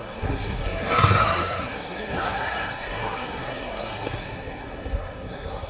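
A dodgeball bouncing on the gym floor: a few separate dull thuds, the loudest about a second in, with distant voices around them.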